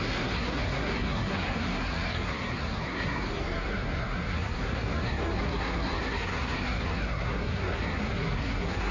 Traffic Noise, Standing on the roadside, Aircraft flying through, Sony PCM D50 + Soundman OKM II
Datong District, Taipei City, Taiwan